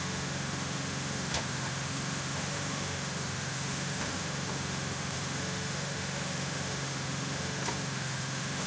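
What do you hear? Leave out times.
Case/Ingersoll garden tractor engine running steadily at constant throttle while powering a 6018 hydraulic backhoe digging dirt.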